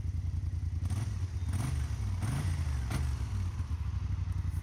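Kymco AK550 maxi-scooter's 550 cc parallel-twin engine running at idle, heard close to the exhaust, with a brief small rise in revs about halfway through.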